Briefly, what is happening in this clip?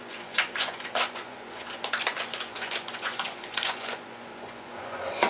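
A cardboard corn-muffin-mix box being opened and its inner paper bag torn and crinkled: irregular crackles and rips.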